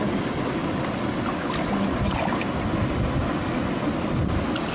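Wind buffeting the microphone, with hands working in a muddy, water-filled hole: a few short wet squelches and splashes, two about one and a half seconds in and two more near the end.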